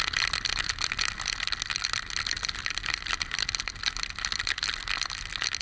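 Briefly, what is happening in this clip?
Rain and wind on a motorcycle-mounted camera while riding through a downpour: a steady rushing hiss crackling with drops hitting the camera, over the engine's low running.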